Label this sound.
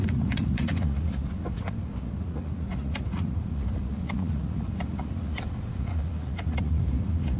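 screws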